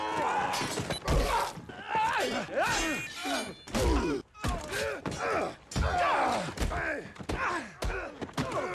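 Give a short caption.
A rapid string of short human grunts and groans, one clip after another in different voices, with thuds and blows landing between some of them.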